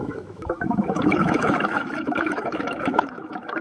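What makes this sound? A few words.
air bubbles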